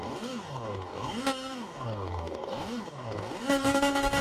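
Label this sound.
model engine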